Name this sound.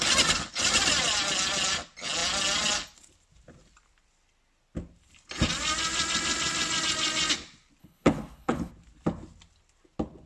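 power driver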